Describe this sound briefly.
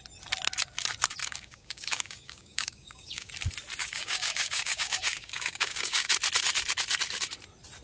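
A wooden stick stirring liquid in a plastic bucket.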